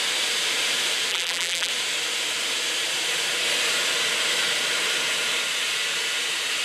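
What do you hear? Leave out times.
Steady, loud hiss of a vintage steam car's boiler being blown down through its open bottom valves. Superheated water at about 600 psi flashes into steam as it blasts out under the car, clearing mud and sediment from the boiler bottom.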